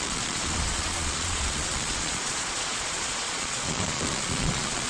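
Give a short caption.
Thunderstorm: steady heavy rain with low rolling thunder that swells several times.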